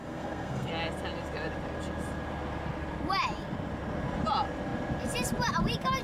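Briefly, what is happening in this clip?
Inside the cab of a converted lorry while it drives: a steady low engine drone and road rumble.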